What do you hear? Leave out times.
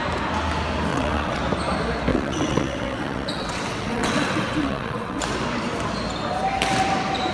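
Badminton hall sounds: scattered sharp racket hits on shuttlecocks and brief high squeaks of court shoes on the floor, with voices in the background.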